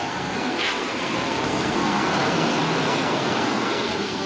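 Rough sea surf breaking and rushing on the beach below, a steady roar of water that swells about halfway through, with wind buffeting the microphone.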